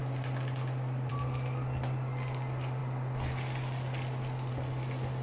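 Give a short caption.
Silicone spatula clicking and scraping against a nonstick pan as a vegetable batter flatbread is flipped and pressed, with faint frying sizzle and a steady low hum underneath.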